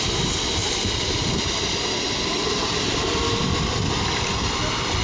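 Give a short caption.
Outdoor wind rumbling on a phone microphone over a steady hiss.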